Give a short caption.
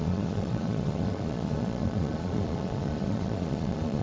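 Steady low mechanical hum over a hiss.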